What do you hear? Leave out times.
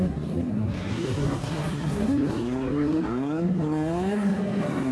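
Several autocross race cars racing on a dirt track, their engines revving up and down through acceleration and gear changes.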